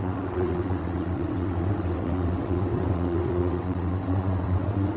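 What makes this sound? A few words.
motor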